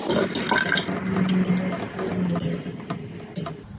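Straight razor honed on a wet nephrite jade whetstone: wet scraping strokes back and forth, with a sharp click about once a second as the razor turns over on its spine. The strokes stop shortly before the end.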